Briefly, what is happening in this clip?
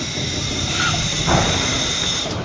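Steam locomotive moving slowly: steam hissing in two long spells with a steady high whistling note in it, and a few heavy chuffs or clanks.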